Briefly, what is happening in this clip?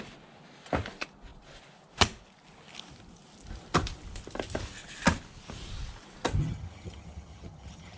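Ice tools and crampons striking a frozen waterfall: an irregular string of sharp chopping thunks as the picks and front points are swung and kicked into the ice, with some low rumbling between strikes.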